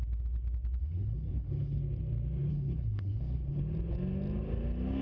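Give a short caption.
Corvette Z06's 7.0-litre V8 heard from inside the cabin on a full-throttle standing-start run.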